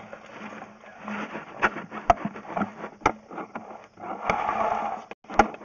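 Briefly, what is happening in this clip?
Sewer inspection camera and its push cable being pulled back through a drain pipe: irregular sharp clicks, knocks and scrapes over a low steady hum.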